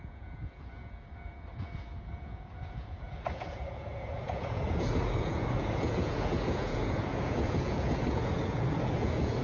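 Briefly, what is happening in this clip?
JR Hokkaido KiHa 261 series diesel limited express drawing into the station.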